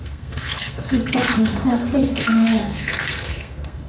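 Water splashing and sloshing in a plastic basin as hands wash a baby monkey, with a woman's voice through the middle, loudest near the middle.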